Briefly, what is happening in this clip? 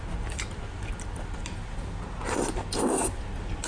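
Close-miked eating sounds: chewing and slurping of noodles and fish balls from a bowl of spicy malatang, with a handful of louder slurps spread through.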